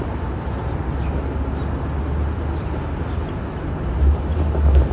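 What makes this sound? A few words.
streetcar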